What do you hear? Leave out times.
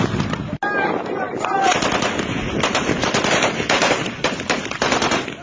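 Heavy gunfire: many sharp shots and rapid bursts of automatic fire, one after another, echoing over the town.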